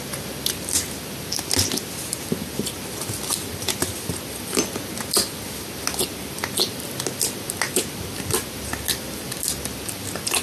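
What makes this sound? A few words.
slime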